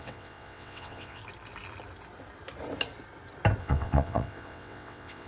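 Beef broth pouring in a thin stream into a saucepan of soup, a steady splashing fill. About three and a half seconds in, a quick run of low knocks, the loudest thing heard.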